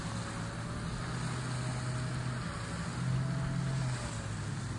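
Motorboat engine droning steadily at a distance, its note rising a little about three seconds in, over wind and surf noise.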